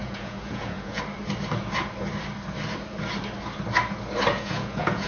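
Wooden spoon stirring and scraping dry granulated sugar around a small saucepan: faint, irregular gritty scrapes, about one or two a second. The sugar is being heated dry to caramelize.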